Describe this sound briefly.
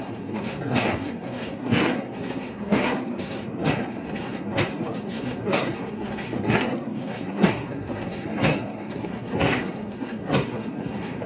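Heavy open-die forging of a hot steel cylinder: regular metallic knocks.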